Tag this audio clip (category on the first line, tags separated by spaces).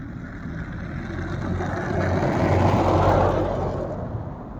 Sound effects > Vehicles
vehicle automobile car